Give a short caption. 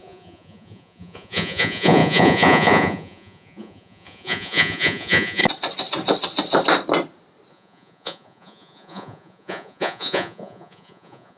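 A knife blade scraping and shaving bamboo in several bursts of rapid strokes.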